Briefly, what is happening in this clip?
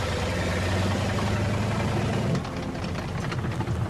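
Heavy tank engine running, deep and steady.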